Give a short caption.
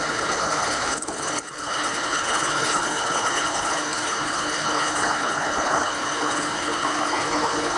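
Vertical milling machine running.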